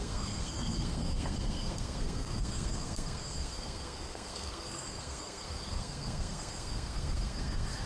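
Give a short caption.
Steady, high-pitched insect drone holding one pitch throughout, with scattered faint bird chirps above it and a low rumble that swells and fades at times.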